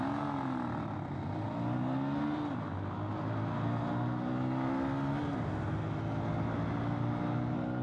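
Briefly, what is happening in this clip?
Small single-cylinder sport motorcycle engines, a Honda CB190R and a Yamaha R15, accelerating hard through the gears in a street drag race.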